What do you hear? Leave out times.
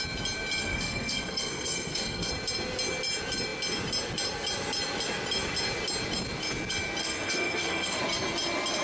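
Westinghouse Hybrid level-crossing bells ringing continuously with rapid, evenly spaced strokes while the boom gates are down. Trains pass over the crossing underneath.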